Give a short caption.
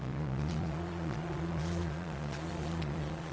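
A steady low drone made of several held low tones, with faint scattered clicks above it.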